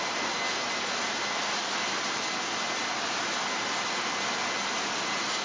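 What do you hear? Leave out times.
Steady, loud din of a tanker's engine-room machinery.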